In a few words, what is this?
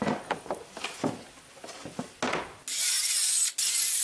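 circular saw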